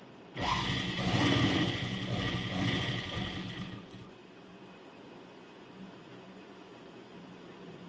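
Sewing machine stitching through gathered fabric in one run of about three and a half seconds, starting about half a second in and then stopping.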